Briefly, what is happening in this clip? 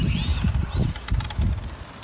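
Electric motor and drivetrain of a Traxxas Drag Slash RC car whining.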